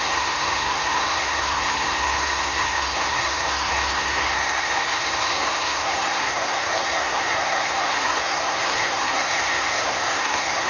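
A small handheld blow dryer runs steadily, blowing air onto freshly pasted paper to dry it. Its even rush of air carries a faint steady whine, and a low rumble underneath drops away about halfway through.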